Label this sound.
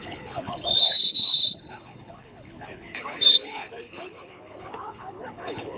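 basketball game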